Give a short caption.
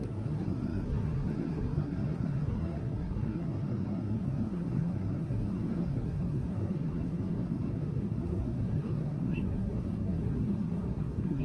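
Twin radial engines of a Lockheed Model 12 running steadily while the plane taxis, heard from inside the cabin as a loud, even low hum.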